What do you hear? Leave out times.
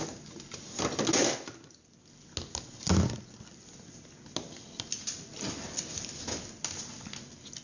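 Eating and food-handling noises: paper burger wrappers and fry boxes rustling.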